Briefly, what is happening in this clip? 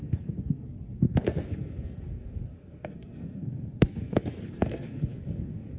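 Aerial firework shells launching and bursting in a public display: sharp booms and bangs at irregular intervals, about a dozen loud ones, over a continuous low rumble.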